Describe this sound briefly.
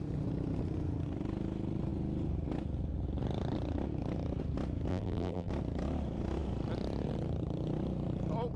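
Yamaha Raptor 700R sport quad's single-cylinder engine running hard on a trail, its pitch rising and falling with the throttle and climbing in several revs, with wind on the microphone.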